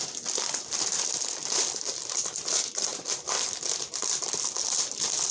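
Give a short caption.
Clear plastic wrapping around a pack of folders crinkling and crackling as it is pulled and worked open by hand.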